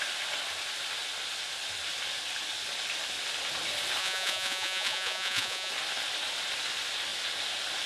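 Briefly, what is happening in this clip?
Chopped onions just tipped into hot oil in a kadai, frying with a steady, dense sizzle.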